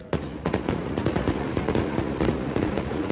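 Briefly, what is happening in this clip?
Aerial fireworks going off.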